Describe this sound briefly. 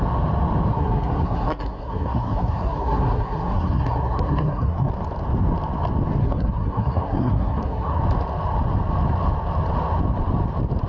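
Steady wind rush and road rumble on a camera mounted on a road bike rolling at speed over asphalt in a group of riders.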